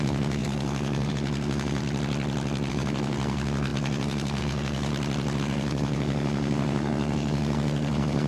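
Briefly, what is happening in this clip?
Spitfire Mk XIV's Rolls-Royce Griffon V12 engine running steadily on the ground at low power, propeller turning.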